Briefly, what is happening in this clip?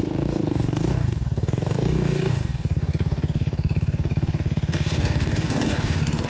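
KTM 300 XC two-stroke dirt bike engine running as the bike is ridden along a trail, its revs rising and falling with the throttle.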